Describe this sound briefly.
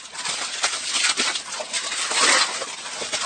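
Packaging being cut and torn open by hand.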